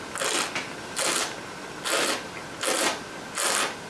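Five short, airy breath sounds, about one every three-quarters of a second, from a taster holding and working a mouthful of red wine.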